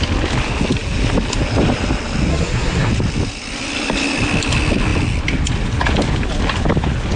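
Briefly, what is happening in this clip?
Wind buffeting an action camera's microphone on a downhill mountain bike run, over the rolling noise and rattle of the bike on a rough dirt trail with many small knocks from bumps. A high buzz comes and goes several times.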